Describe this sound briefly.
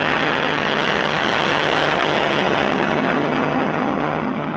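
Jet engines of the Red Arrows' BAE Hawk jets flying over in a large formation.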